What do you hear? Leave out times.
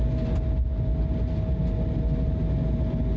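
Cabin noise of an Embraer E175LR taxiing: its General Electric CF34 turbofans running at idle with two steady tones over a loud, low rumble of the airframe and wheels rolling on the taxiway.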